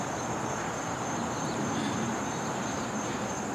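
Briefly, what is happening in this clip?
A steady, high-pitched chorus of crickets trilling without a break over a low, even outdoor background hiss.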